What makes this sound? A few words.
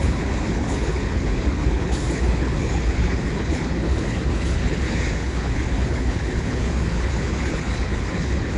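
freight train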